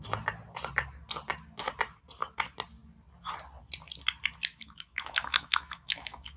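Close-miked wet mouth sounds: quick, irregular clicks and smacks, like mimed chewing. They thin out briefly just before the middle and come thickest in the second half.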